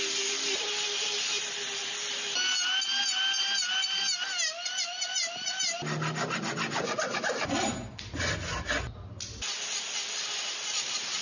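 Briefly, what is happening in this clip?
Woodworking tools in quick succession. First comes a run of rapid knocks that speed up as a chisel is worked between saw kerfs in a solid wood block.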